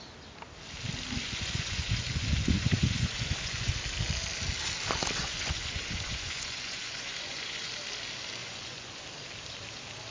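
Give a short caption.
Small rotating mini-sprinkler heads spraying water, a hissing spatter onto soil, leaves and grass.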